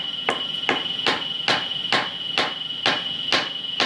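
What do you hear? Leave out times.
A crayon tapped hard again and again on paper laid on a wooden table.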